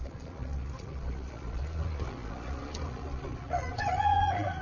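A rooster crows once, a long call starting near the end, held steady and then falling away at the end.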